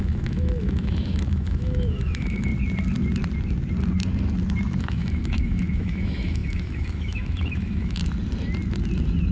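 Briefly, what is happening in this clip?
Welcome mat burning on a charred stump: flames fluttering with a low rumble and scattered crackles and pops.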